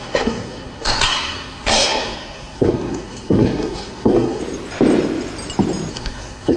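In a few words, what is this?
thuds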